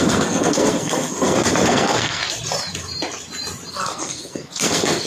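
A flock of domestic pigeons cooing, with bouts of wing-flapping among them; one sudden loud flutter of wings a little after four and a half seconds in.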